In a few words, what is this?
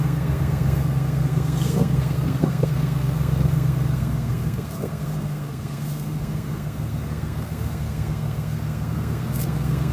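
truck engine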